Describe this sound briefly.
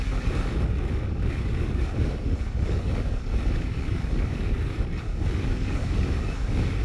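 Snowmobile running steadily at speed across lake ice, its engine drone buried in a loud rumble of wind on the microphone.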